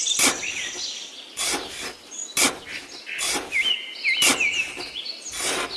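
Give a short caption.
Small birds chirping and singing in the background.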